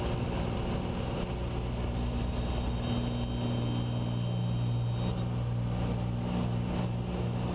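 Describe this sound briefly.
Single-engine light aircraft's piston engine and propeller, heard from inside the cabin.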